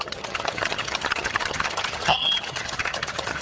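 Audience applauding, a steady patter of many hands clapping, with a brief shout about two seconds in.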